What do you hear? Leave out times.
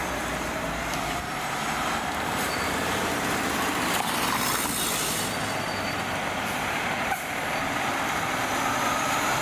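Diesel engine of a Pierce Velocity fire engine running under load as the heavy truck drives past and pulls away, its low engine note shifting up and down, with road and traffic noise.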